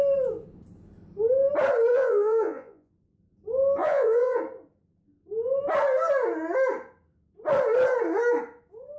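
Alaskan Malamute howling in a run of about six drawn-out calls of a second or so each, with short breaks between them. Several of the calls waver up and down in pitch.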